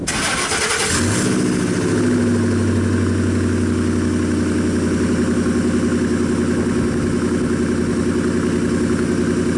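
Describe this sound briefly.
2004 Ford F-150's 5.4 L three-valve Triton V8 starting through a Corsa cat-back exhaust.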